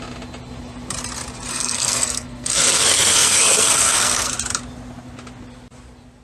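Carriage of a Brother KH-260 bulky knitting machine being pushed across the needle bed to knit one row: a rough, hissing rattle that grows louder partway through, then fades away.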